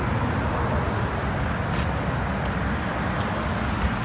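Nissan Titan XD's turbo-diesel V8 idling, a steady low rumble.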